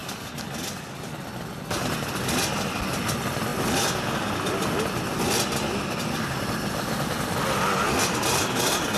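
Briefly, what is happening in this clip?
Suzuki RG500's square-four two-stroke engine and the other two-stroke motorcycles around it revving and accelerating through the gears, the pitch climbing and dropping again and again.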